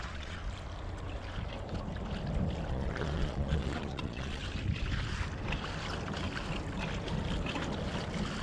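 Water lapping and splashing against a kayak's hull, with wind buffeting the microphone as a steady low rumble.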